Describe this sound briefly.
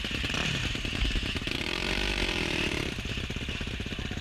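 KTM dirt bike's engine running at low speed, heard close from the rider's helmet.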